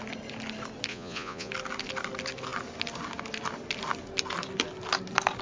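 Crunching and crackling of a whole langoustine's shell being chewed and sucked into a mouth, a fast run of sharp crackles that grows denser and louder toward the end.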